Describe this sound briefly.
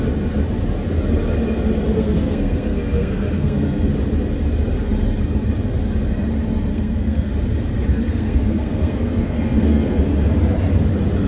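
Double-stack intermodal freight cars rolling past: a steady rumble of steel wheels on the rails, swelling a little now and then as the cars go by.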